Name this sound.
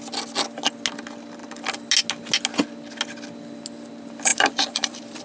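drill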